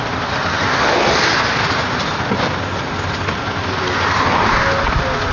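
Cars passing on a residential street, two swells that rise and fade, one about one and a half seconds in and one about four and a half seconds in, over a steady outdoor background. A single sharp click sounds about two and a half seconds in.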